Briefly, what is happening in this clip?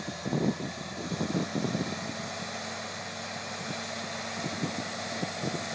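Big tractor diesel engines working in the field: a red articulated four-wheel-drive tractor and a green tractor pulling a trailed sprayer.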